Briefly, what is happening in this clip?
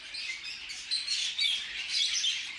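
Many caged pet birds, including finches, cockatiels and budgerigars, chirping and chattering at once in a dense, unbroken twittering.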